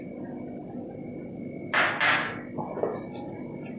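Two quick clattering knocks of glass and steel kitchenware being set down and handled about two seconds in, followed by a softer knock, over quiet room tone.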